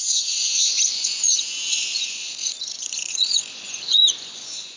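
Atlantic spotted dolphins whistling and clicking underwater: a dense crackle of clicks with short rising and falling whistles, and two loud arched whistles near the end, the louder one about four seconds in.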